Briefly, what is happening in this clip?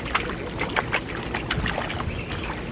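Small sea waves lapping and splashing against shoreline rocks, with wind on the microphone.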